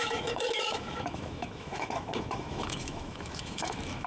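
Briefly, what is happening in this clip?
A spoon clinking and scraping against a pan, stirring mushrooms as they cook over a campfire, in irregular short knocks.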